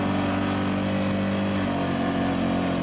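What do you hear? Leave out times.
Side-by-side UTV engine running while driving a dirt trail, heard from on board the vehicle.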